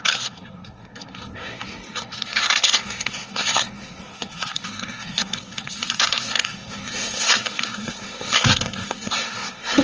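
Handling noise from a radio-controlled car chassis being carried and set down on plastic sacks in a car boot: scattered clicks, scuffs and crinkling plastic, with a heavier thump about eight seconds in.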